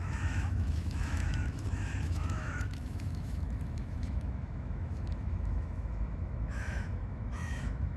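A crow cawing: a run of three or four caws in the first three seconds, then three more, about a second apart, later on.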